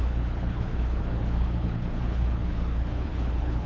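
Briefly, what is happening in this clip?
Motorboat engine running at a steady low drone.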